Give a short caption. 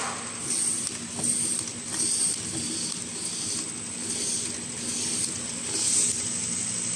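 Automatic wrap-around labeling machine for round plastic bottles running, with a steady hiss, a high whine and a low hum.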